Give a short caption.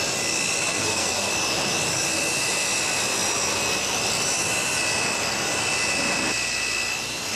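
Loud, steady machine noise from a helicopter assembly floor.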